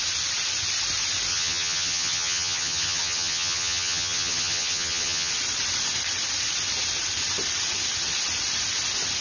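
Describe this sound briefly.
Onions and red and green peppers sizzling as they sauté in olive oil in a pan: a steady frying hiss. A few light knocks against the pan come through.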